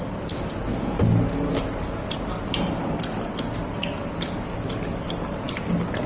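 Close-up eating sounds of fried duck being eaten by hand: chewing and scattered small irregular clicks and crackles as fingers pick at the food on a paper-covered table, with a soft thump about a second in.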